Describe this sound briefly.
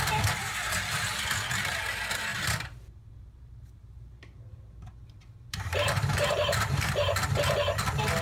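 Battery-powered plastic staircase track toy running: its small electric motor whirs under a fast stream of clicks from the moving stairs.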